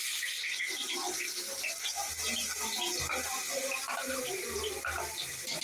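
Hot cooking oil sizzling in an aluminium pressure cooker, a steady hiss.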